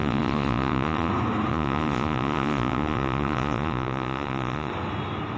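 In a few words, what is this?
locomotive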